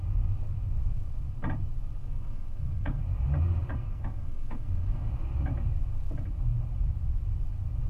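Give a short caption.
Off-road vehicle crawling over a rocky dirt track: a steady low rumble from the engine and drivetrain.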